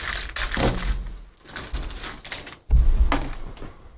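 Foil wrapper of a Panini Absolute football card pack crinkling and tearing as the cards are pulled out, with light clicks of the cards being handled. There is a low thump about three seconds in.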